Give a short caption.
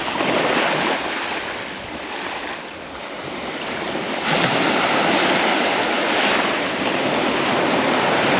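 Surf breaking and washing up the beach, swelling and fading in several surges, with some wind noise on the microphone.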